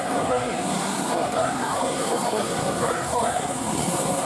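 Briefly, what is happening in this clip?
Demolition derby cars' engines running and revving up and down as the cars push against each other, with a voice over them.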